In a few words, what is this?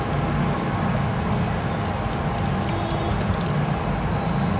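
background rumble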